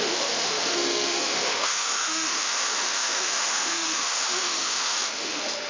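Cincinnati Arrow 750 CNC vertical machining center working while its tool magazine and spindle move, as in a tool change: a loud steady hiss with short motor whines that rise and fall. The hiss turns brighter and sharper from about two seconds in and eases a little near the end.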